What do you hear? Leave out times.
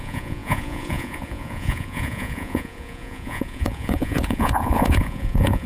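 Mountain bike ridden over a dirt trail, heard from a handlebar-mounted camera.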